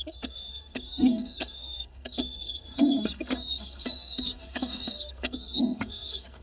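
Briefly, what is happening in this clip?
Pigeon squab begging: a rapid, unbroken run of high, wavering squeaks as it pushes at the parent's beak to be fed, with many short soft knocks mixed in.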